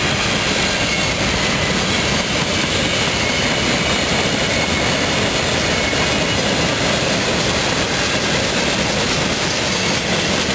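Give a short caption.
Loaded coke hopper cars of a freight train rolling past, a steady, unbroken noise of steel wheels on rail.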